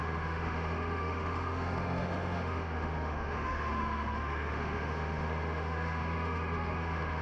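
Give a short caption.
Single-cylinder engine of a quarter midget race car running steadily under way.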